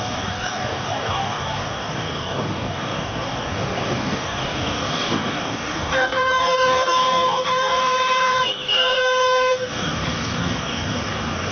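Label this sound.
road traffic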